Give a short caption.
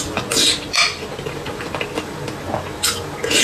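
Close-miked eating sounds: irregular wet chewing and mouth smacks as boiled eggs and noodles are eaten, with an occasional metal spoon clink against the metal bowl.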